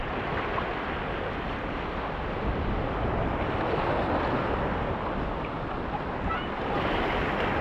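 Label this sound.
sea waves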